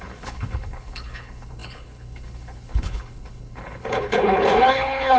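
PowerDrive pneumatic resistance machine being pulled against a push-pull dynamometer during calibration at 60 PSI: small handling clicks and a thump about three seconds in, then a drawn-out pitched squeak lasting about a second and a half as the arm is pulled.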